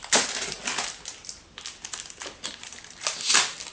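Trading cards and their foil pack wrappers being handled: irregular crinkling and rustling, with a few sharper crackles.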